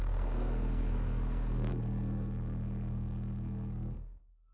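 Aura Monstro 15D1 15-inch subwoofer, driven by a Phoenix Sport 1.4500 amplifier at 0.5 ohm, playing a steady 40 Hz test tone at full power inside a Toyota Corolla Fielder's cabin, measured at about 147 dB. A buzzing rattle rides on the tone, strongest for the first two seconds, and the tone cuts off suddenly about four seconds in.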